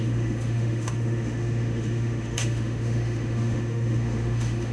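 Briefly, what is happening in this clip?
Close-up chewing and wet smacking of a person eating rice and chicken with her hand, with scattered small clicks, over a steady low hum.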